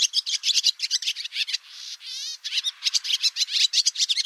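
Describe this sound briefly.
Barn swallow singing: a fast, continuous twittering of high chirps.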